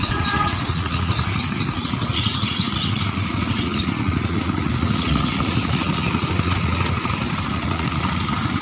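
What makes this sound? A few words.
engine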